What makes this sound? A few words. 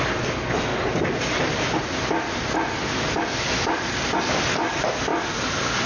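hammer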